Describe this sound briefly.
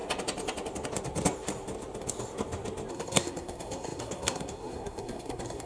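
Small steel parts clicking and clinking against each other as loose nuts, roller chain and a steel plate are shifted by hand on a table top of steel bike sprockets.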